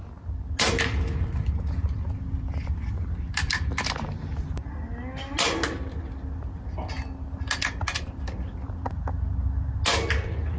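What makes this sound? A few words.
air rifle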